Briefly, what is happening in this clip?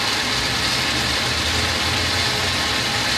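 Steady, even sizzling of peppers and tomatoes frying in oil in a steel pan on a gas stove.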